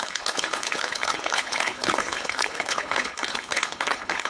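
Crowd applauding: many hands clapping in a dense, uneven patter.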